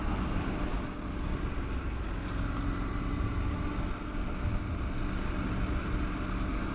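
Motorcycle engine running steadily while riding, with wind noise rushing over the microphone.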